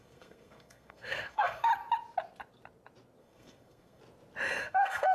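Breathy laughter in two short bursts, one about a second in and a stronger one near the end.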